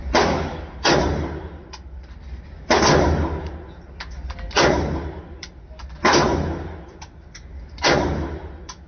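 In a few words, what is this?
pistol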